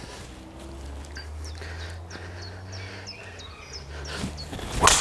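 A driver striking a golf ball off the tee: one sharp, loud crack near the end. Small birds chirp throughout.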